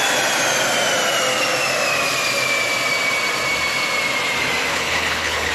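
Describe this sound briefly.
Steady, loud rush from a dyno cell's cooling fan and a VW New Beetle 1.8T on the rollers, with a whine that slowly falls in pitch as the drivetrain and dyno rollers wind down.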